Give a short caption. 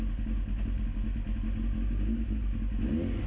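Honda CBR900RR Fireblade's inline-four engine idling steadily while its carburettors are being balanced.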